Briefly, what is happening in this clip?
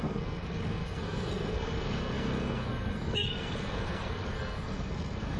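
Motorcycle engine running steadily at riding speed, with wind rushing over the microphone.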